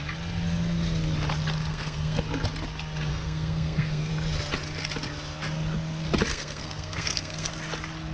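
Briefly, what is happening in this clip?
Dry palm fronds and frond bases being cut and torn from the trunk, crackling and snapping.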